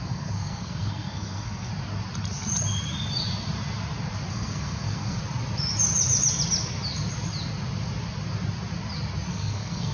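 Birds chirping in the background: thin high chirps, then a short quick trill of high notes about six seconds in, over a steady low rumble.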